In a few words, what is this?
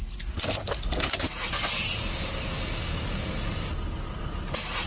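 car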